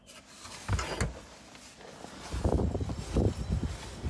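Two short knocks about a second in, then wind buffeting the microphone as low, gusty rumbling.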